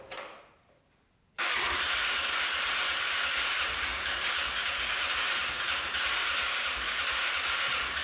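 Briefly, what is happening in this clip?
A few knocks.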